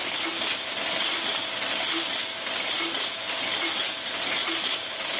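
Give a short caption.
Dense metallic clatter of aerosol can bodies running through automated can-making machinery.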